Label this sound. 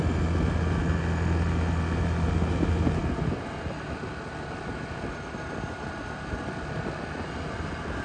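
ATV engine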